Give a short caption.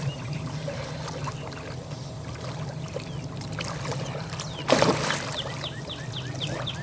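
Water splashing and lapping as a man and a capuchin monkey swim through lake water, with birds chirping in the background.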